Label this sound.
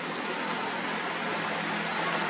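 insects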